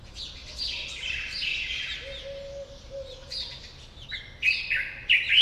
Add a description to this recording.
early birds at riad Denis Maisson, (Sony PCM D50, Primo EM172)